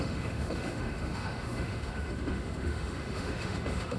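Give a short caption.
Freight train of tank cars rolling past a grade crossing: a steady low rumble of steel wheels on rail, with clicking as the wheelsets pass over rail joints. A thin, steady, high squeal from the wheels runs over it.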